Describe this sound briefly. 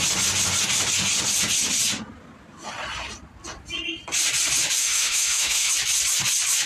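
Cordless drill boring a hole in a wooden board.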